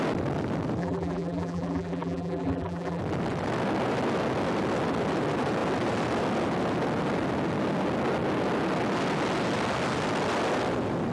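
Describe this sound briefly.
Helicopter engine and rotor noise heard from inside the cabin: a loud, steady rushing roar.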